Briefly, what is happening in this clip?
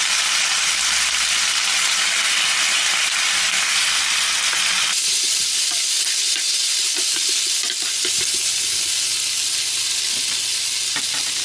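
Shrimp and squid frying in olive oil with minced garlic in a frying pan, stirred now and then.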